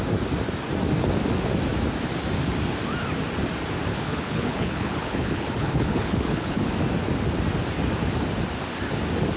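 Ocean surf breaking and washing up the shore in a steady rush of noise, with wind buffeting the microphone.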